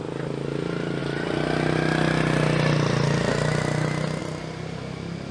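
A motor vehicle's engine passes by, growing louder to a peak about three seconds in and then fading, with a whine that slowly rises in pitch.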